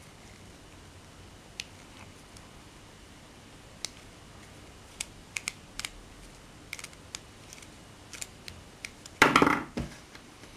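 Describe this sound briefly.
Small metal parts of a Hi-Capa airsoft pistol being handled and wiped with a paper towel.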